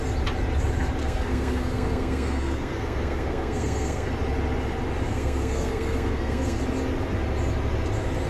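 John Deere 9620R tractor pulling a grain cart, heard from inside its cab: a steady low engine and drivetrain rumble. The sound cuts out for an instant near the end.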